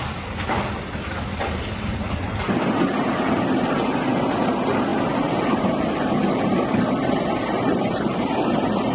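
Large hailstones pelting down. At first a lighter patter with separate hits, then from about three seconds in a louder, dense, steady clatter of hail hammering on cars and pavement.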